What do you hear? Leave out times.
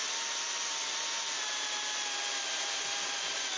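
Parkside Performance PPKSA 40-Li A1 cordless brushless chainsaw spinning up and cutting through a log.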